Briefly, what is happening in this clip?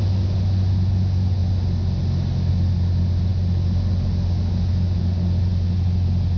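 Cessna 172's piston engine and propeller heard from the cockpit, a steady low drone on final approach for landing.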